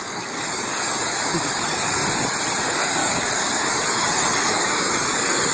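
Small mountain waterfall heard at close range: water splashing down a rock face in a steady rush that swells a little over the first few seconds.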